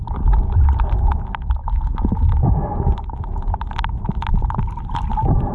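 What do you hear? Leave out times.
Muffled underwater sound picked up by a submerged camera: low rumbling water movement with scattered knocks and clicks.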